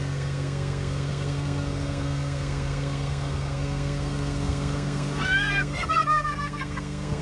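Motorboat engine running steadily at speed while towing a tube. About five and a half seconds in, a person yells out, high and wavering, for a second or so.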